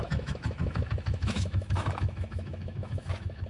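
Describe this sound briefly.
Fishing boat's engine running steadily with a rapid, even low thudding.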